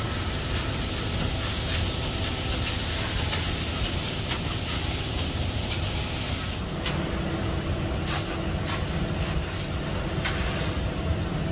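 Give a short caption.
A steady rumble of running machinery with a hiss over it and faint scattered clicks and scrapes.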